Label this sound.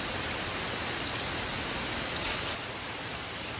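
rain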